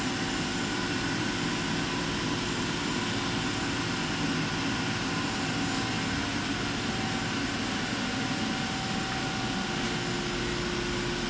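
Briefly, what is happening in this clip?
Eurotech 730-SLY CNC turning center running under power: a steady mechanical hum with several steady tones.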